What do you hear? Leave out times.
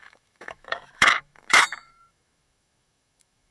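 Dishes and metal utensils being handled.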